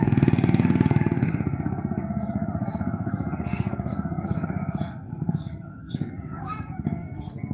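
An engine runs steadily with a low hum, loudest in the first couple of seconds. From about two and a half seconds in, a bird repeats a short, high, falling chirp two or three times a second.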